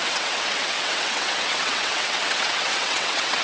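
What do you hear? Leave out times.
Heavy summer rain pouring down steadily: a dense, even hiss of falling rain with a few sharper drop ticks.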